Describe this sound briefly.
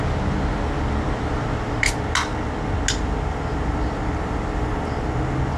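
A road vehicle passes on the road.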